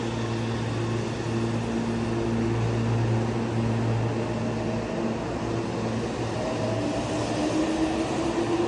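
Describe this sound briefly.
Meitetsu 2200 series electric train standing at the platform with a steady multi-tone hum from its onboard equipment.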